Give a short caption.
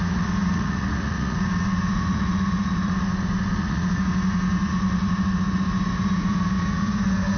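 Snowmobile engine running steadily at trail cruising speed.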